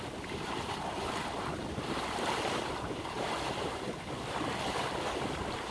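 Water rushing and splashing along the hull of a moving boat, a steady wash, with wind buffeting the microphone.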